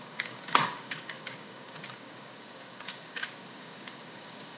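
Computer keyboard being typed on: a few scattered key clicks, the loudest about a second in and another short run around three seconds in, over a faint steady hiss.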